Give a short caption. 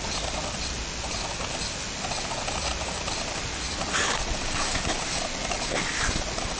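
Handling noise from a handheld camera.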